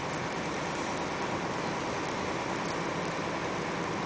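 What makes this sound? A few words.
truck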